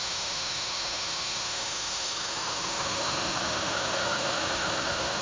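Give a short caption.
Cincinnati vertical milling machine, driven by a 3-phase 5 HP spindle motor, running with a 1-inch four-flute carbide end mill on a steel plate: a steady, hissing machine noise.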